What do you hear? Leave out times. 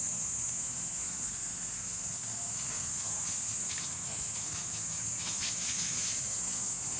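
Steady, high-pitched insect chorus, with a few brief rustles and scratches of dogs digging and nosing in dry leaf litter.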